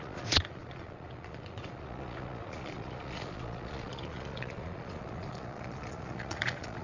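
Small dogs eating from bowls: chewing and crunching kibble mixed with steamed vegetables, with faint scattered ticks. A sharp click about half a second in and a smaller one near the end.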